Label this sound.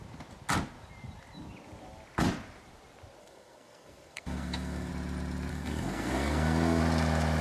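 car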